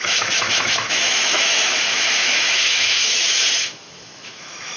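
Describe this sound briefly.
Circa-1896 single-cylinder model steam engine running fast under test.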